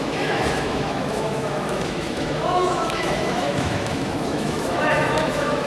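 Raised voices calling out, echoing in a large sports hall, over a steady murmur of people, with a few dull thuds.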